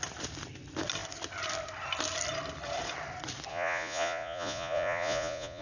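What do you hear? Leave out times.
Footsteps crunching over dry cut brush.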